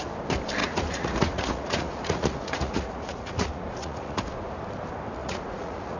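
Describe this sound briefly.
Footsteps of several people walking over gravelly dirt ground: faint, irregular steps.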